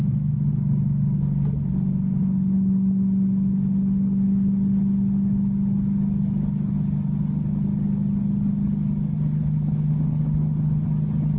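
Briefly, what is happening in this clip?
Car engine heard from inside the cabin, a steady drone under even throttle as the car gathers speed through a long corner.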